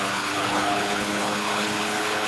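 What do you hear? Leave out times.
Hyundai Veloster Turbo's turbocharged 1.6-litre four-cylinder under full load on a chassis dyno, its note climbing steadily through a dyno pull with the front wheels spinning on the rollers.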